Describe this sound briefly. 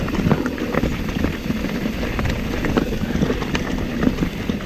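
Nukeproof Mega 297 mountain bike rattling down a rocky trail: tyres crunching over loose stones, with chain, frame and suspension clattering in quick irregular knocks, and wind buffeting the microphone.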